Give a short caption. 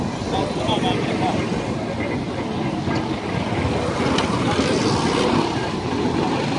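Street traffic heard from a moving vehicle.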